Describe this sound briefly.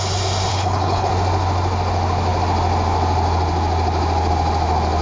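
Citroën DS3 Racing's turbocharged 1.6 THP four-cylinder engine, fitted with a Mamba K04 hybrid turbo, running.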